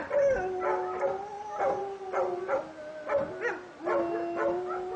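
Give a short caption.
Czechoslovakian wolfdogs howling together.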